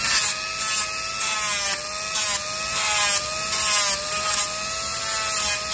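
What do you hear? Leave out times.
Dremel rotary tool with a sanding drum running with a steady whine whose pitch wavers slightly under load, grinding down a dog's toenail in repeated brief gritty contacts.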